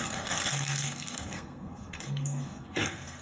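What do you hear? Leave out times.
Steel sieve rattling and tapping as maida flour is sifted into a bowl.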